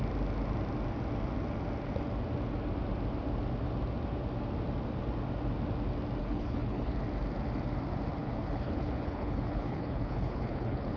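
Small model Stirling engine running steadily: a continuous mechanical whir over a low, even hum.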